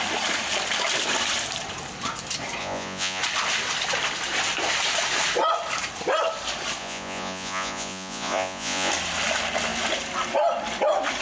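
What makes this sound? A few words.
dog splashing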